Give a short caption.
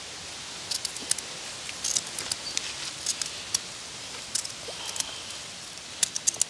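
A knife slicing a raw carrot held in the hand: a string of irregular, crisp clicks over a steady low hiss.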